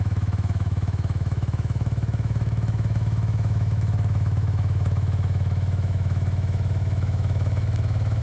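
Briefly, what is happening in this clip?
Garden tractor engine running steadily at an even speed, a constant low hum, with a couple of faint clicks.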